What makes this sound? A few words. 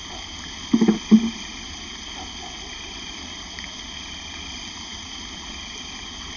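footsteps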